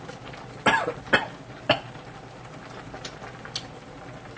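A man tasting a hot instant-noodle strand: three short, sharp mouth-and-breath sounds about a second in, then a few faint ticks, over the steady hiss of pots of ramyeon boiling.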